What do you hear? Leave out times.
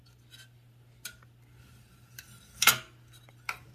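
Toshiba BW-3112 Japanese kanji typewriter typing.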